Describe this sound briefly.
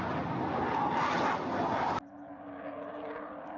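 Chengdu J-20 stealth fighter jets flying past: a loud, full roar of jet engines.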